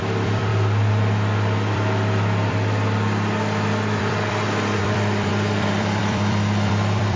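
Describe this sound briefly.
Engine of a 13-tonne Wagner underground mining loader running steadily and loudly as the machine drives.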